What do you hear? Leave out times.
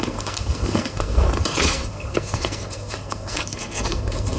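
Unboxing a model car: the cardboard box and its styrofoam inner case are handled by hand, rubbing, sliding and tearing, with many scattered clicks and taps.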